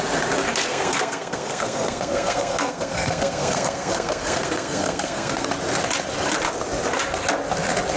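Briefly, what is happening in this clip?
Skateboard wheels rolling over concrete, broken by many sharp clacks of boards popping, striking and landing.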